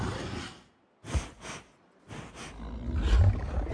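Movie creature sound of a giant wolf growling. After a few brief noisy bursts separated by silent gaps, a deep growl builds and is loudest near the end.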